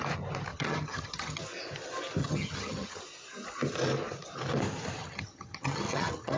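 Utility knife cutting through corrugated cardboard: an irregular scratchy scraping with several sharp knocks as the blade and hands work the board.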